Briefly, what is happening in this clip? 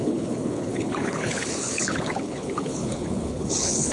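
Shallow water splashing as a catch on a spinning rod is pulled in to the shore, over a steady low rush.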